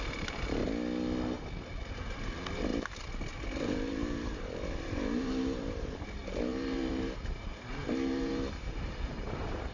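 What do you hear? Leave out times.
Dirt bike engine revving up in short repeated bursts as the throttle is worked along a trail, over a steady low rumble.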